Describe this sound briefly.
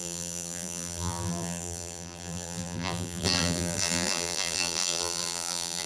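A slow amusement-park rail ride in motion: a steady noisy rumble with a constant high whine.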